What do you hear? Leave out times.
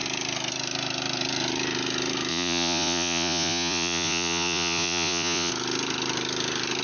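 Tiger GT800 mini power tiller's 208 cc single-cylinder four-stroke OHV engine running steadily under load while pulling a plough blade through soil.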